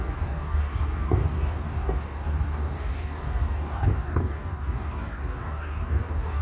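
Steady city traffic noise rising from the road below, with distant firework bangs: two about one and a half seconds in and two more around four seconds in.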